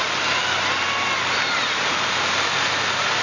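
Combine harvesters' diesel engines running together in a steady mix of engine noise with a low hum, faint rising and falling whines over it.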